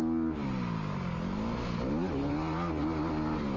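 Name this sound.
dirt bike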